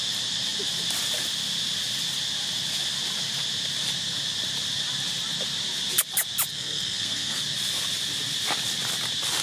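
Steady chorus of insects, a constant high buzz, with three sharp clicks in quick succession about six seconds in.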